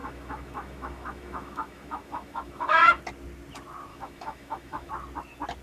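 A hen clucking in a steady run of short clucks, about four a second, with one loud squawk about two and a half seconds in. A couple of sharp knocks of a hatchet splitting firewood come in the second half.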